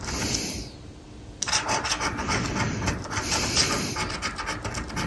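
Coin scraping the scratch-off coating from a lottery ticket in quick, faint strokes, pausing briefly about a second in before scratching resumes.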